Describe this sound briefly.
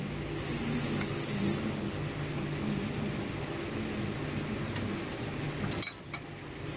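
Steady mechanical hum with a few faint metal clicks as a wrench tightens the brass fitting of an oil pressure gauge hose on the engine block.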